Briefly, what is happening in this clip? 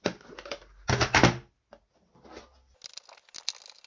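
Plastic electric lunch box being handled, clacking and rattling in several sharp, irregular bursts.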